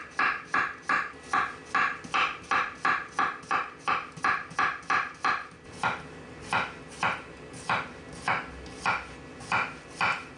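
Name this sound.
dishes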